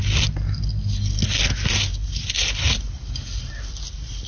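Gloved hand scraping and digging through gritty dump soil and ash to uncover a buried glass bottle, in several short crunching strokes during the first three seconds, then quieter, with a sharp click near the end.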